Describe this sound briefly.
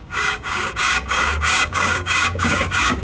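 Hand saw cutting a row of relief kerfs across a wooden axe-handle blank clamped in a bench vise, to rough out the handle's curve.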